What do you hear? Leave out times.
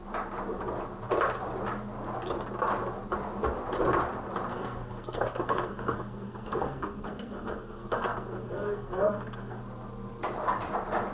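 Rod-operated table hockey game in play: irregular clicks and clacks of the metal control rods being pushed, pulled and twisted, and of the flat players striking the puck, over a steady low hum.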